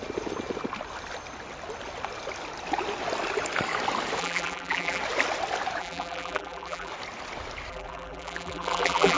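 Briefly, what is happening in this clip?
Gentle sea waves lapping and splashing against rocks at the water's edge, a steady wash of water with small trickles and splashes among the stones.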